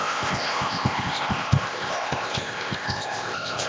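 A basketball dribbled on a hardwood court, an irregular run of low thumps, over steady arena crowd noise.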